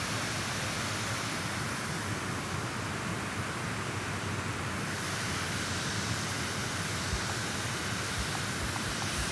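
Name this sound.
ambient noise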